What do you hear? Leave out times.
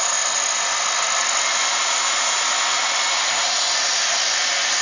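Heat gun blowing steadily while shrinking heat-shrink tubing over crimped wire ferrules.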